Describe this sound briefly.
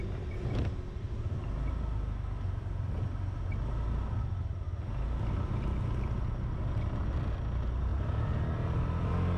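A quiet stretch with a steady high-pitched drone over a low hum.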